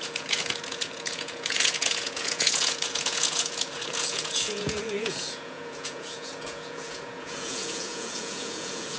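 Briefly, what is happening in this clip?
Clinks and knocks of utensils and dishes on a kitchen counter.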